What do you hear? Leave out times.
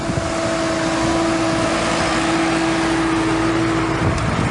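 Sonalika 110 HP four-wheel-drive tractor running under load as it pulls a 32-disc harrow through dry soil.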